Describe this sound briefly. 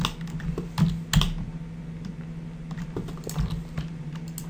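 Computer keyboard keys and mouse buttons clicking irregularly, sometimes several in quick succession, over a faint steady low hum.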